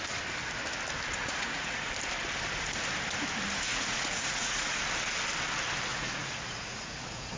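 Wet snow falling on umbrellas and the wet street: a steady hiss with many small taps.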